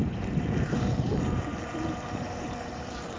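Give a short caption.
Traxxas Spartan RC speedboat's brushless electric motor whining as the boat runs across the water, the whine sliding down in pitch several times.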